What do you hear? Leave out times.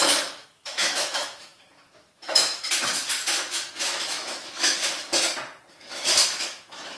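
A kitchen utensil scraping and clinking against a bowl over and over in quick, uneven strokes, as in mixing.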